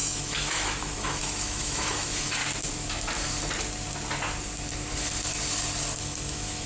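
Flatbread dough sizzling faintly in a hot oiled non-stick pan, with scattered small crackles of oil and a few soft taps of fingers pressing the dough, over a steady low hum.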